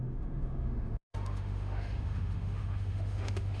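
Steady low drone of a car engine heard from inside a moving car, which cuts off abruptly about a second in. It is followed by a steady low engine rumble with voices talking and scattered clicks.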